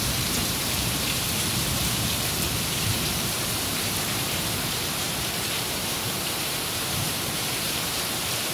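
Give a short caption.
Steady rain falling, an even hiss with no let-up.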